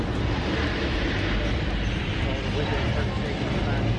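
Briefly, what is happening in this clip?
Recorded sound of a Saturn V rocket launch played back through the exhibit's speakers during the Apollo 8 launch re-enactment: a loud, steady, deep rumble that does not let up.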